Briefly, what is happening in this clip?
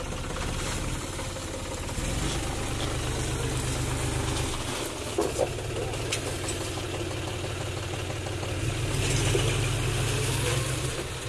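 John Deere 5105 tractor's three-cylinder diesel engine running at low speed while the tractor manoeuvres.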